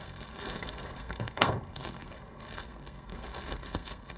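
Scissors snipping through a plastic poly mailer bag and the thin plastic crinkling as it is cut and pulled open, with a sharper, louder crackle about one and a half seconds in.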